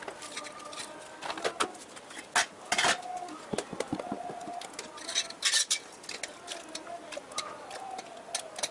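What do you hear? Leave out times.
Stainless steel ladle, spoons and vessels clinking and scraping as chutney is scooped into small steel containers, with many sharp clinks.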